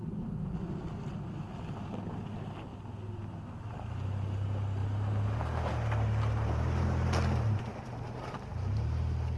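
1996 Toyota Tacoma pickup's engine running as the truck drives down a gravel slope and past close by, growing louder from about four seconds in, with tyres crunching over gravel and stones as it passes. The engine note drops briefly about eight seconds in, then picks up again.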